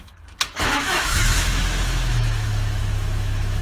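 Jeep YJ Wrangler's four-cylinder engine starting: a click, then the engine catches and briefly revs up before settling into a steady idle.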